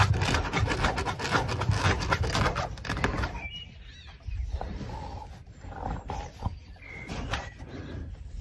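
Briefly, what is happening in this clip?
A dog pressing and nosing at the mesh fabric of a raised pet cot to reach a tennis ball underneath: scraping and rustling with the dog's breathing and low animal noises.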